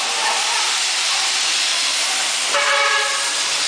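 A steady hiss of noise throughout, with a short, high, pitched shout from a player about three seconds in.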